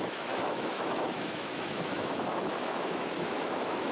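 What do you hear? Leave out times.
North Sea surf breaking and washing onto the beach, steady and loud, with wind buffeting the microphone.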